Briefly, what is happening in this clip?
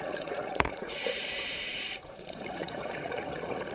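Scuba diver breathing underwater through a regulator.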